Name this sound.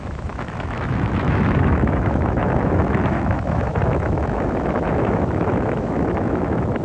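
wind and surf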